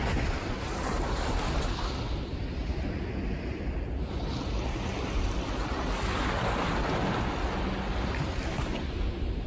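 Small waves of Lake Superior washing onto a sandy shore, swelling twice, with a low rumble of wind on the microphone.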